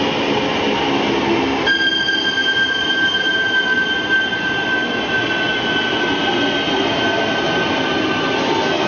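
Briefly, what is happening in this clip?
Class 323 electric multiple unit running through the station close by, with its traction motor whine.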